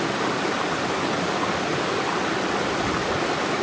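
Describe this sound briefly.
Small stepped waterfall pouring over boulders into a rock pool: a steady, even rush of falling and splashing water.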